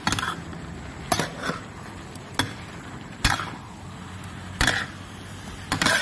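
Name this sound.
spatula in wok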